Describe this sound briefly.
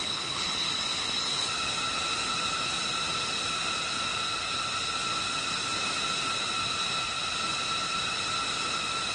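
Jet engines of a B-2 Spirit running at idle on the ramp.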